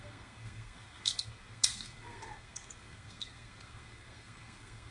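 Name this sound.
crimping pliers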